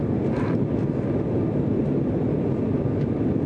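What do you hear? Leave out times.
Steady roar inside the cabin of an Embraer E-195 airliner climbing just after takeoff: its twin turbofan engines at climb power and the rush of air past the fuselage.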